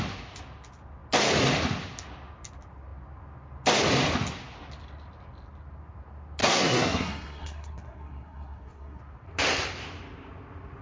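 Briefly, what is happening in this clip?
AR-15 chambered in .300 Blackout firing hand-loaded rounds.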